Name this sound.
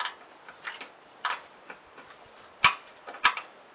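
Allen key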